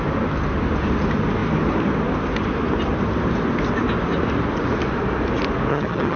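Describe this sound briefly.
City street ambience: road traffic running steadily past, mixed with indistinct voices of passersby.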